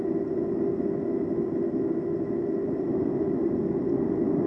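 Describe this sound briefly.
Steady wind and road noise from riding an e-bike along a paved road.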